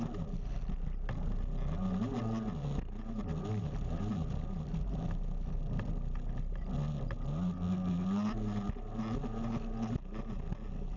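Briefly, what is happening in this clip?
Jet ski engine racing, its pitch rising and falling continually as the throttle is worked, with water spray and repeated splashes hitting the craft.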